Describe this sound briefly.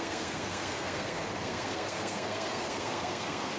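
Mixed freight train of tank cars, boxcars and covered hoppers rolling past at speed: a steady, loud rumble and clatter of steel wheels on the rails.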